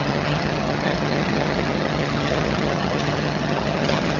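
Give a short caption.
A motor vehicle running steadily: an even engine hum with road noise and no change in pace.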